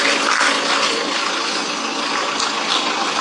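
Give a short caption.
Plastic snack packet crinkling and crackling in short bursts as a young monkey tugs and bites at it.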